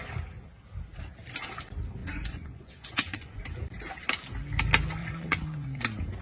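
Spotted hyenas feeding on a hippo carcass, with many sharp cracks and clicks of tearing and crunching. A low call rises and falls for about a second and a half, starting about four and a half seconds in.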